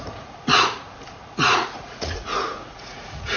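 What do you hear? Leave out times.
Heavy, rapid breathing of a man doing burpees.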